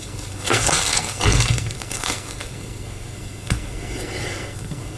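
Clear plastic packaging bag crinkling in the hands in a few short rustles as a small cable is taken out of it, with a single sharp click about two thirds of the way through.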